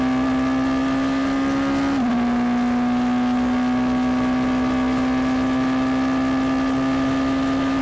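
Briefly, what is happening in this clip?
Formula Two car's Audi 1.8-litre turbocharged four-cylinder engine, heard from on board, at full throttle down a straight with the pitch climbing slowly.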